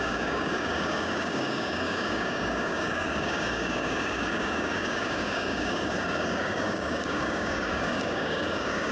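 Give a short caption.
Portable cassette-gas burner flame running steadily under a cast-iron takoyaki pan, with a few faint ticks from the heating oil. The flame is direct, so the heat is concentrated in the centre cup.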